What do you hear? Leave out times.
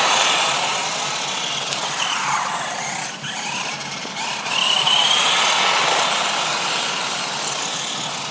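GPTOYS Phoenix S915 RC buggy driving on asphalt, its brushed electric motor whining in a pitch that rises and falls as it speeds up and slows down, over a steady hiss.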